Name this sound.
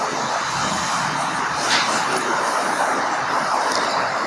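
applause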